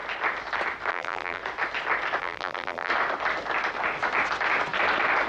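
A small group of people applauding steadily by hand.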